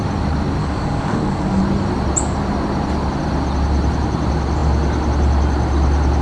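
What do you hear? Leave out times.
Outdoor ambience of insects trilling steadily in high, fast pulses, over a low steady rumble.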